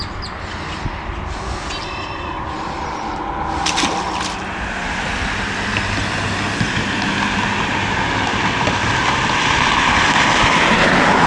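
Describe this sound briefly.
Road traffic noise.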